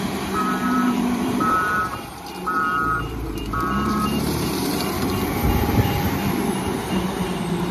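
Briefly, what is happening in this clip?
JCB 455 wheel loader's diesel engine running steadily as the machine works.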